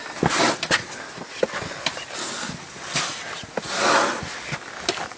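Hikers' footsteps scuffing and crunching on a sandy, rocky trail, with scattered sharp taps and clicks in between.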